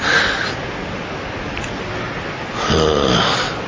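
A man breathing audibly into the microphone during a pause in his speech. There is a short breath about half a second in, then a longer, throaty breath with a low buzz to it around three seconds in.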